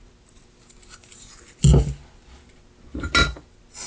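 Two sharp clinks of small metal tools being handled, about a second and a half apart, the second ringing briefly, over a faint steady hum.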